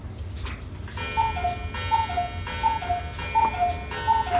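Cuckoo clock calling five times in quick succession, each call a higher whistle note dropping to a lower one as the bellows blow the two pipes.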